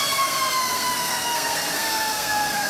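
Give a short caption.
General Electric F110-GE-100 turbofan on a test stand, throttled back after a full-afterburner run: the roar dies away and the turbine whine falls and settles at a steady pitch.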